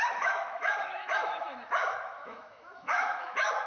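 A dog barking repeatedly, about six sharp barks in two quick runs, each ringing on with the echo of a large hall.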